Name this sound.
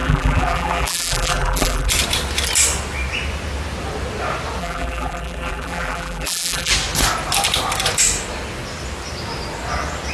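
air rifle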